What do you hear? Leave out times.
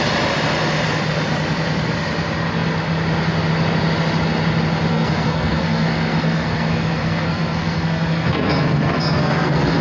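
Hitachi 350 demolition excavator's Isuzu six-cylinder diesel engine running steadily.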